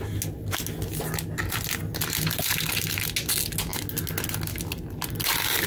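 Foil wrapper of a 2018 Panini Prizm football card pack crinkling in the hands and being torn open, with the loudest rip a little after four and a half seconds in.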